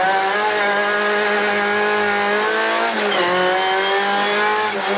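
Rally car engine heard from inside the cockpit, running hard at high revs under acceleration. Its pitch climbs, holds, dips briefly about three seconds in, then climbs again.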